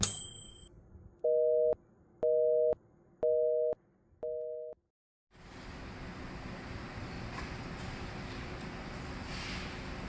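A telephone busy-signal tone, two notes together beeping four times at about one beep a second, after a couple of brief clicks. Then a short silence and the steady mechanical noise of a cement-bag belt conveyor and plant machinery running, with a faint hum.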